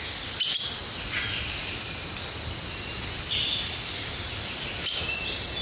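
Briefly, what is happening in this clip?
Wild birds calling.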